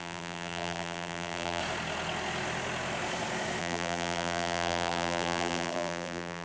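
Diesel engine of an Escorts backhoe loader running, growing louder about half a second in and dipping briefly near the end.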